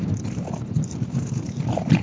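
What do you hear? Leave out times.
Microfiber cloth scrubbing upholstery cleaner into a vinyl motorcycle seat: irregular rubbing and scuffing.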